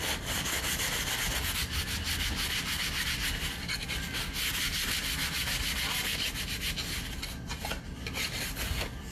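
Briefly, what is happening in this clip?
Wet paper towel rubbed quickly back and forth over a chalkboard surface, wiping it clean.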